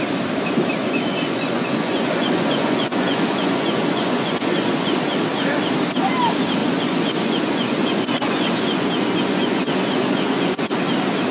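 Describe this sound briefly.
Steady outdoor background noise from the lakeshore.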